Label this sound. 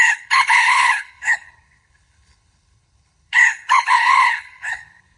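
rooster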